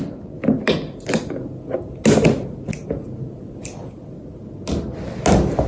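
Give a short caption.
Scissors snipping at a white plastic basket and the basket clattering, heard as a few irregular sharp clicks and knocks.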